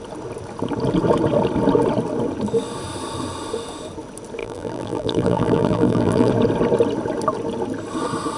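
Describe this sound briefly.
Scuba diver breathing through a regulator underwater.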